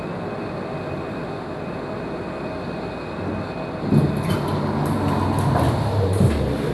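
Low steady hallway hum while waiting. About halfway through, an elevator arrives and its doors slide open with a low rumble, followed by scattered knocks and rustles as the person steps in.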